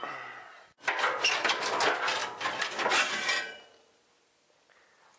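Loose metal parts and tubing clanking in a steel pickup bed as they are rummaged through and pulled out. A ringing clank fades over about a second, then comes a couple of seconds of busy clattering and rattling that stops near the end.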